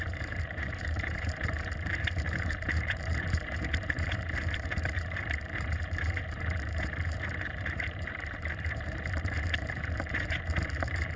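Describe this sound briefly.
Steady wind rush buffeting a bicycle-mounted GoPro's microphone while riding on a paved road, mostly a deep rumble that stays even throughout.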